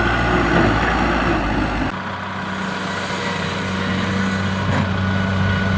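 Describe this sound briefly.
Kubota M6040SU tractor's diesel engine running steadily as it pulls a loaded trailer across the field, growing louder as it comes closer.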